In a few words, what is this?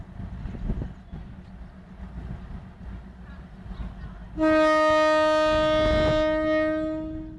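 train horn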